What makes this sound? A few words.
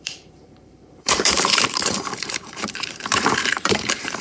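plastic wrapper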